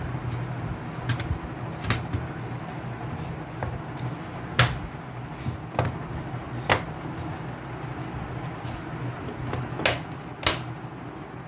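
Plastic bottom cover of a Dell Inspiron laptop being pressed and snapped back into place, its clips catching with sharp clicks every second or two over a steady low hum.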